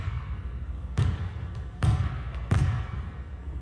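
Basketball being dribbled on a hardwood gym floor: four loud, unevenly spaced bounces with a few softer ones between, each echoing in the large gym.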